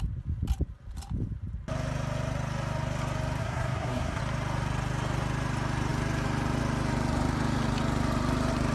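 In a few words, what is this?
cultivator engine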